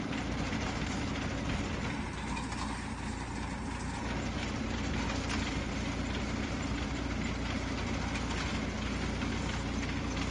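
New Holland 3600-2 tractor's diesel engine running steadily while it drives a front-mounted reaper binder cutting wheat and throwing out tied bundles, the cutter bar and binder mechanism clattering under the engine noise.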